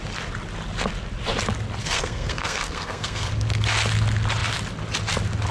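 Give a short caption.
Footsteps crunching over dry leaf litter and pine needles at a steady walking pace, one crackling step after another.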